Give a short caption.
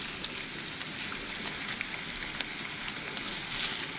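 Thin slices of pork neck sizzling in a hot oiled pan over medium heat, a steady frying hiss with scattered crackles and pops.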